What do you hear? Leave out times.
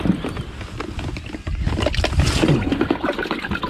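Scattered knocks and shuffles of a person moving about on a wooden jetty deck, over an uneven low rumble of wind on the microphone.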